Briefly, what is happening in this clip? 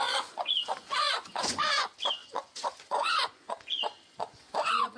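Domestic chicken cackling loudly in alarm.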